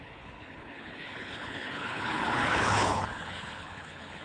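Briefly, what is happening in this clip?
A car approaching and passing on a wet road.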